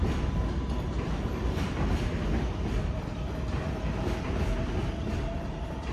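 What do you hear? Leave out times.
R188 subway train running past, its wheels clacking over rail joints.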